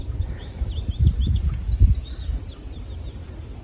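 A small bird singing a quick run of high chirps for the first few seconds, over a low outdoor rumble with a couple of soft low thumps, the strongest about two seconds in.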